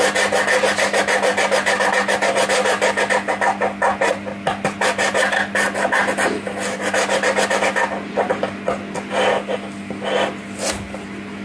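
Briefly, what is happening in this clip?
A paint marker's nib scratching on paper in quick back-and-forth colouring strokes, pausing briefly a couple of times, over a steady low hum.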